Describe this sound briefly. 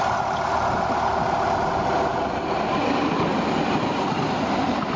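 Narrow-gauge diesel trains of the Zillertal Railway running on the line: engine and wheels on the rails.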